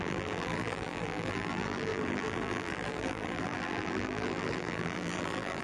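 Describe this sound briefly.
Several speedway race cars' engines running at speed as they lap a dirt oval together, a steady loud drone with no single car standing out.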